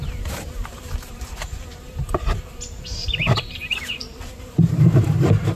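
Honeybees buzzing around an open Layens hive in a steady hum, with a few light clicks from handling the wooden top bars. A bee buzzes louder close by near the end.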